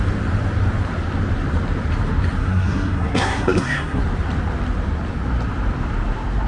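Steady urban traffic rumble from nearby road traffic. About three seconds in, a short vocal sound from a person cuts through briefly.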